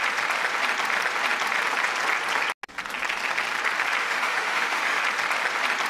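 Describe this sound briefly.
Applause, many hands clapping densely and steadily.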